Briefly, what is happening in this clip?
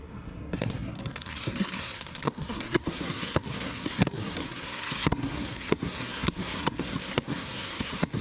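Fireworks display: aerial shells bursting in a rapid, unbroken volley of bangs over dense crackling.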